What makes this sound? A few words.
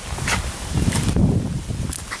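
microphone noise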